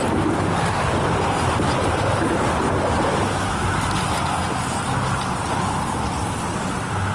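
Steady wind and water noise on an open boat in choppy water: a continuous rushing with a low rumble underneath, easing slightly over the seconds.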